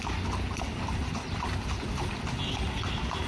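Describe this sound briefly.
Horse's hooves clip-clopping in a quick, steady rhythm on a paved street, heard from the carriage the horse is pulling, over a constant low rumble.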